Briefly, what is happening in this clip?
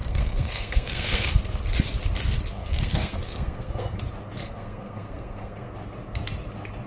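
Hands handling small metal PC parts and plastic packaging on a table: scattered clicks and rattles.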